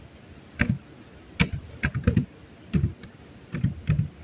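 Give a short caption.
Laptop keyboard being typed on: quick, irregular key clicks in short bursts, word by word.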